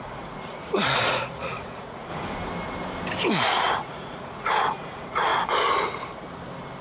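A man breathing out hard under heavy pendulum squat reps. There are two loud gasping exhales about two and a half seconds apart, each with a grunt that drops in pitch, followed by three shorter, quicker breaths.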